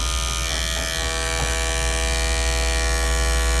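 Corded electric dog clipper fitted with a #40 blade, running steadily with an even buzzing hum as it trims the hair from between a dog's paw pads.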